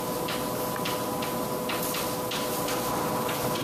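Chalk tapping and scratching on a blackboard while writing, heard as faint irregular clicks several times a second, over a steady faint hum.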